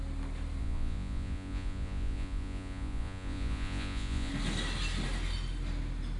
鳳雛公園, Sec., Dunhua S. Rd. - in the Park
Children in playground, Traffic Sound, Construction Sound, in the Park
Sony PCM D50+ Soundman OKM II
Taipei City, Taiwan, 31 May 2012